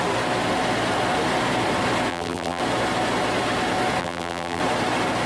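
Combine harvester running steadily while its unloading auger pours threshed rice grain from the spout, a dense, unbroken rushing noise with a faint steady whine.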